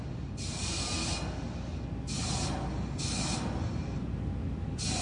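Terran 1 rocket on the pad venting vapour: four short bursts of hissing, each starting and stopping sharply, over a steady low background rumble.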